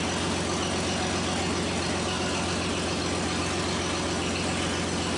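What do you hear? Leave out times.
Chevrolet S-10 Blazer's 4.3-litre V6 on a cold start.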